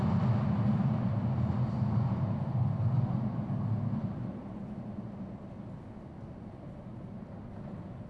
Klovska Metro Station, Kiev, Ukraine
At 107 meters, the deepest underground station in Europe is found in Kiev. However Klovska Station, featured here, is only about 80 meters deep.
Schoeps CCM4Lg & CCM8Lg M/S in modified Rode blimp directly into a Sound Devices 702 recorder.
Edited in Wave Editor on Mac OSx 10.5
13 September 2009